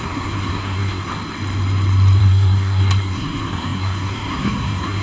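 Low drone of a passing motorboat engine, swelling about two seconds in and then easing off, over a faint hiss. One light click about three seconds in.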